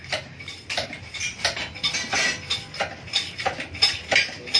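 Irregular light metallic clinks and taps, about three a second, some ringing briefly: metal tools and exhaust parts being handled and knocked in a metalworking shop.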